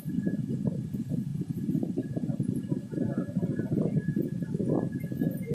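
Passenger train's coaches running along the track, heard from on board: a loud, dense rumble with rapid clattering of the wheels on the rails.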